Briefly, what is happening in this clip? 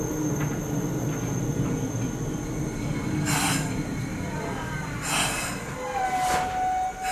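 Meitetsu 6800 series electric train heard from inside motor car Mo 6923, its running rumble easing as it slows into a station.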